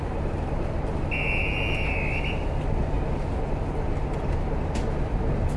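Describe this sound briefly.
Class 33 diesel locomotive idling before departure, its Sulzer eight-cylinder engine giving a steady low rumble.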